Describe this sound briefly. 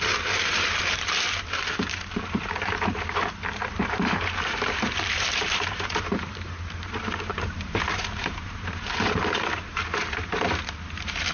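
ROPA Maus 5 sugar beet cleaner-loader at work. A steady low engine hum runs under an irregular rattling clatter of beets tumbling along the conveyors and dropping into the truck, swelling in several louder bursts.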